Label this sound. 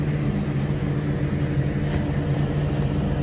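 hum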